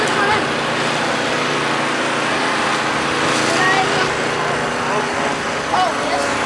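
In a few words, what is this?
engine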